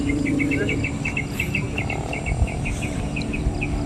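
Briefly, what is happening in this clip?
Outdoor ambience by a pond at dusk: insects chirping.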